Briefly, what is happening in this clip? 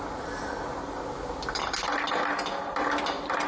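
Marbles rolling and clattering down a wooden marble-run ramp: a steady rolling rumble broken by bursts of rapid clicking and rattling.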